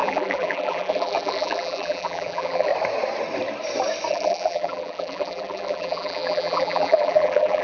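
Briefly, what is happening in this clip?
Steady, muffled rush of moving water recorded underwater by the filming camera, with brief faint hisses coming and going.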